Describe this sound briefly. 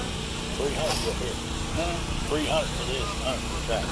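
Indistinct voices of people talking in the background over a steady low rumble.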